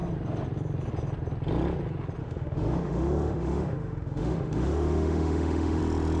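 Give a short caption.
Quad bike (ATV) engine running and revving up and down as it rides over cobbled lanes.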